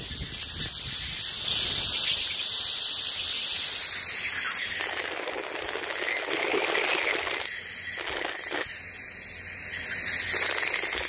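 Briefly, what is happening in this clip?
Laser marking machine engraving characters into a metal plate: a continuous high hiss that shifts and changes as the beam traces each mark.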